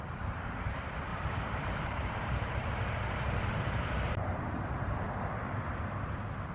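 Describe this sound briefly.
Heavy diesel trucks driving past one after another, engine drone and tyre noise, with sudden changes in the sound where one truck gives way to the next.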